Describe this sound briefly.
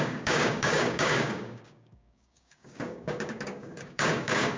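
Hammer blows on the metal casing of a vintage Black & Decker electric drill: four runs of rapid, ringing metal-on-metal strikes, knocking the stuck gear housing loose.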